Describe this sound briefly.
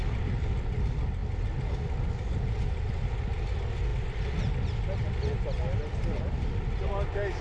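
Wind rushing over the microphone of a camera on a moving bicycle, a steady low rumble.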